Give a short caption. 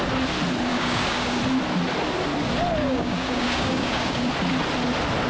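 Wind buffeting the camera microphone and water rushing past a J/70 racing sailboat's hull, with a broken low hum under the noise.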